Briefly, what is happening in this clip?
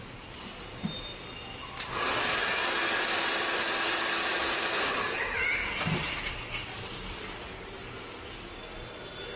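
Two long hissing sprays of a continuous-mist water spray bottle wetting the hair.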